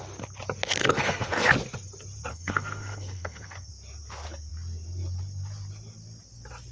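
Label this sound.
rustling leaves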